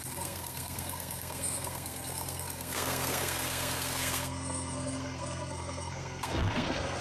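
Engine idling steadily with a low, even drone, like a tractor's diesel. A hiss joins it about three seconds in and cuts off a second and a half later, and there is a brief louder swell near the end.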